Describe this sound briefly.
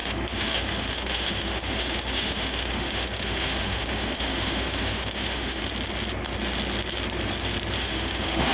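Stick-welding arc burning overhead: a steady crackling hiss with a few louder flare-ups along the way.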